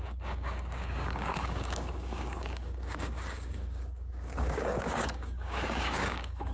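Scraping and rustling of a black plastic nursery pot being handled and pulled off a young apple tree's wet root ball. There is a sharp click about one and a half seconds in and two louder scraping stretches near the end as the pot comes free.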